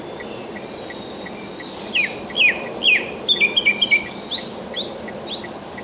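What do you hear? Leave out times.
Male Japanese thrush singing.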